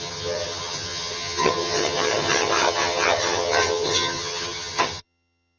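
Onion-and-spice masala frying in oil in an aluminium pot, sizzling steadily while a metal spoon stirs and scrapes against the pot with scattered clinks; the masala is fully fried, with the oil separating. The sound cuts off abruptly about four and a half seconds in.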